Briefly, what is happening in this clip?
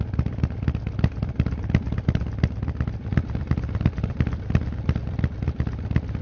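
Harley-Davidson Forty-Eight's air-cooled 1200 cc V-twin running through Vance & Hines exhausts: a steady, fast stream of sharp exhaust pulses, mostly low in pitch.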